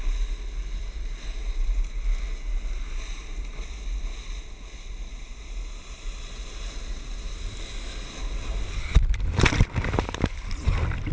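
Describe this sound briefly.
Flyboard water jets spraying down onto the sea in a steady rush, with wind buffeting the microphone.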